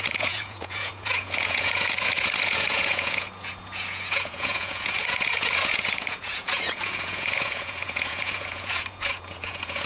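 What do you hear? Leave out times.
A Lego buggy's electric motor and gear train whining as it drives over a bumpy dirt trail, recorded from a camera riding on the buggy. The whine comes in surges with short breaks several times, mixed with irregular knocks and rattles from the bumps.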